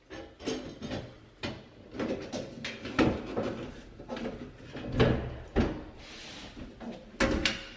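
Metal breaker-panel cover being handled and fitted back onto the breaker box: a run of irregular knocks, clanks and rattles.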